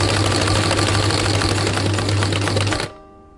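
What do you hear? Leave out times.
An old Bosch machine running with a fast, even mechanical clatter over a steady electric-motor hum.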